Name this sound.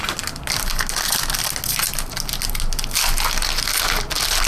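card pack wrapper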